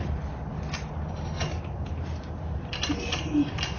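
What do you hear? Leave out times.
Scattered light metallic clicks and knocks as a unicycle's handlebar and its release clamp are taken off and fitted back on.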